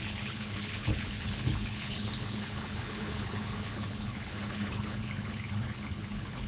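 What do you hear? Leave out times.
Potato fries frying in hot oil.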